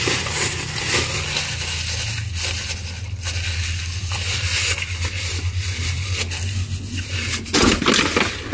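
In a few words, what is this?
food packaging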